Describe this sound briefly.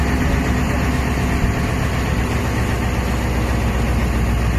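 A river boat's engine running steadily as the boat cruises, a constant low drone.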